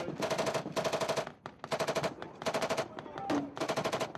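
Close automatic gunfire in about eight short, rapid bursts, each well under a second long, fired one after another with brief pauses between them.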